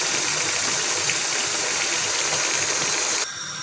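Qeema (minced meat) with potatoes and peas cooking in a steel pot, giving a steady sizzling hiss. The sizzle drops abruptly to a fainter hiss about three and a half seconds in.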